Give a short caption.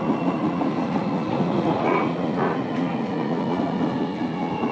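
Inside a JR Kyushu 305 series electric train car, the wheels click over rail joints under the running noise.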